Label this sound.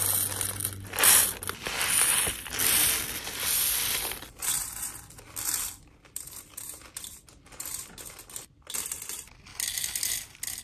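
plastic packaging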